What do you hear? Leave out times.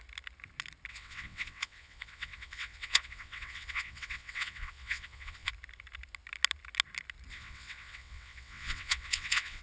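Skis hissing and scraping over snow during a downhill run, with wind rumbling on the camera's microphone and scattered sharp clicks.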